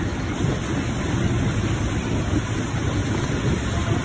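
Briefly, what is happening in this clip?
Rainwater gushing from a drain pipe outlet and splashing onto wet concrete, a steady rushing splash.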